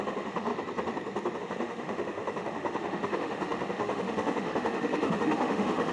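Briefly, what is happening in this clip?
Narrow-gauge steam locomotive working a train of coaches, its exhaust and running gear growing louder as it approaches and passes close by, with the coaches' wheels clattering over the rails.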